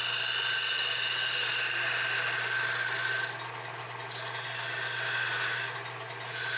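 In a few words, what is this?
wood lathe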